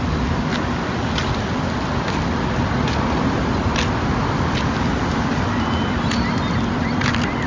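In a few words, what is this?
traffic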